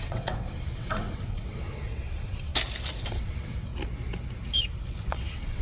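Scattered light clicks and rustling over a low steady rumble, with one sharper click about three seconds in.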